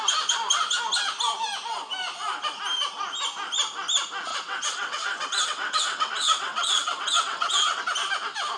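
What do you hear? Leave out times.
Monkeys chattering in the tree canopy.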